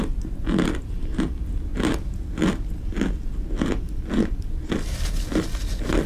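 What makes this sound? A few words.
chewing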